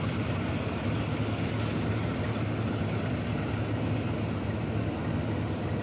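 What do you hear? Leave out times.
Romanian 060-DA (LDE 2100) diesel-electric locomotive's Sulzer 12LDA28 diesel engine running steadily with a deep, even drone.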